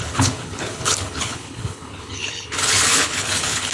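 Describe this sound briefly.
Hands mixing and kneading crumbly ka'ak cookie dough in a bowl.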